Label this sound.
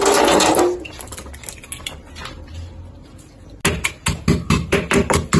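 mortar and pestle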